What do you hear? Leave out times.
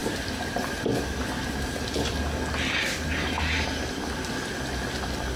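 Soup bubbling at a boil in an enamelled cast-iron pot over a low steady hum.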